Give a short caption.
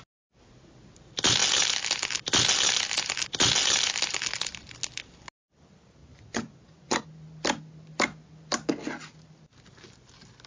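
Hands pressing and squeezing slime, giving dense crackling and popping. It comes in several stretches broken by brief silences.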